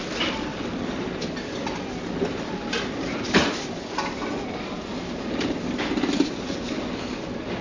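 Steady low rumble of a large car ferry underway, heard inside its buffet restaurant, with a few sharp clinks of dishes and utensils, the loudest about three seconds in.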